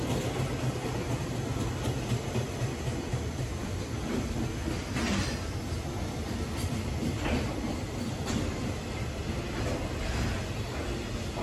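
Container flatcars of a long freight train rolling past at speed, their wheels rumbling and clattering over the rail joints, with a few sharper clacks about five and a half and seven and a half seconds in.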